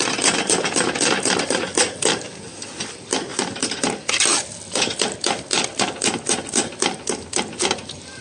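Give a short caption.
Metal ladle clinking and scraping against a steel cooking pot while a stew is stirred.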